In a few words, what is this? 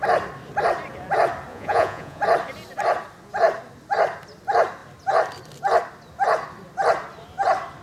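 dog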